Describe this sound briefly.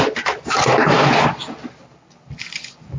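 A retail box of Upper Deck hockey cards torn open and its foil packs ripped and crinkled.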